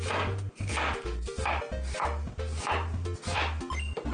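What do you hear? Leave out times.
Kitchen knife cutting through a raw onion on a bamboo cutting board: about a dozen even chopping strokes, each ending in a knock of the blade on the board.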